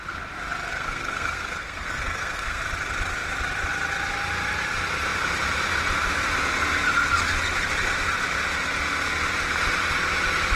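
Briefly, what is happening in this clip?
Go-kart engine running at speed, heard from the driver's seat, its note rising and falling a little as the kart speeds up and slows for the corners, over a constant low rumble.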